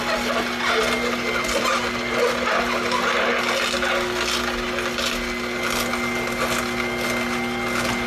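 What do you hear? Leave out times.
Cold-press juicer's motor humming steadily while celery stalks are crushed in it, with constant irregular crackling and snapping.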